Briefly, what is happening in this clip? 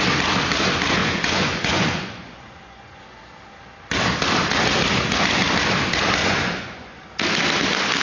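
Daytime fireworks fired from a flatbed trailer: rapid volleys of cracks and bangs.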